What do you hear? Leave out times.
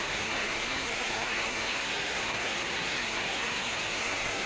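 Steady rush of flowing river water, an even hiss that does not change.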